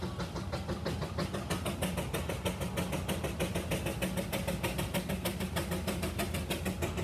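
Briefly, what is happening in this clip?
Frick steam traction engine running steadily under load, belted to a Baker fan, with a fast, even beat.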